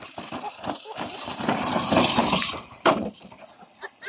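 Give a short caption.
Arrma Senton 4x4 RC truck racing down a gravel hillside.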